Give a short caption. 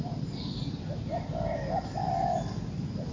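Spotted dove cooing.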